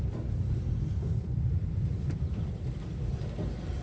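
Car driving slowly, a steady low engine and tyre rumble heard from inside the cabin.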